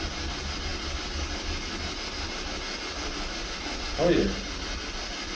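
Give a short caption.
Steady hiss of radio static from a spirit-box radio scanner sweeping through frequencies, over a low rumble.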